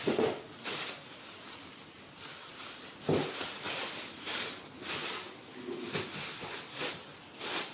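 Pig-tailed macaque gnawing kernels off a corn cob: a string of short crunches about twice a second, with two louder knocks about half a second and three seconds in.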